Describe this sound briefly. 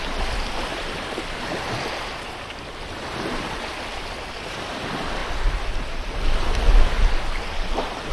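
Steady outdoor rushing noise with strong wind gusts buffeting the microphone.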